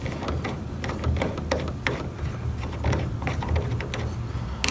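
Short carbon fiber antenna mast being screwed by hand into the Subaru Forester's roof antenna base: small irregular ticks and clicks from the threads and fingers turning it, over a low steady rumble.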